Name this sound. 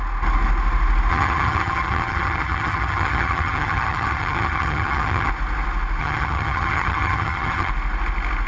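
aircraft engine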